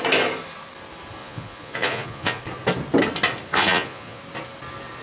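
Cooked rice tipped from a cloth into a large metal cooking pot makes a brief rustle near the start, then about six short knocks and clatters follow as utensils are handled around the pot.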